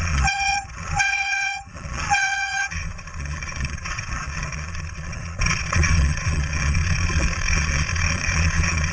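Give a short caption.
A fat bike's knobby tyres rolling over a packed snow trail, heard as a loud, steady rumble through a camera mounted on the bike.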